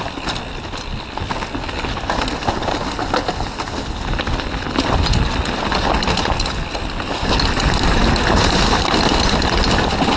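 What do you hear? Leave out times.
Mountain bike ridden over dirt singletrack: tyres crunching over soil, leaves and roots, with the bike rattling and sharp knocks over bumps.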